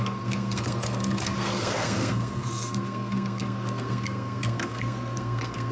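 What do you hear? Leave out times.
Small electric motors of a LEGO Mindstorms EV3 build whirring.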